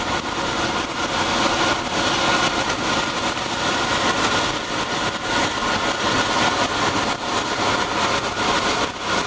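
Steady running noise of a car, heard inside the cabin: engine hum with road and wind noise.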